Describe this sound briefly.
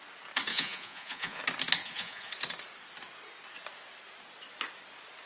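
Typing on a low-profile computer keyboard: a quick flurry of key clicks.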